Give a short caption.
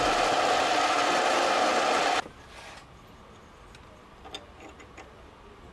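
Small benchtop metal lathe running, its spindle and gearing giving a steady whir while the tool turns a fixture part.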